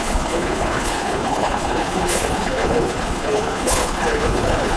MRT GuanDu Station (Tamsui Line) - MRT Tamsui Line (From ChungYi Station to GuanDu Station)